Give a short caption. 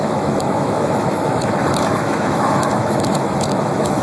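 Steady road and engine noise of a tractor-trailer cruising on the highway, heard from inside the cab, with scattered light clicks and rattles at irregular intervals.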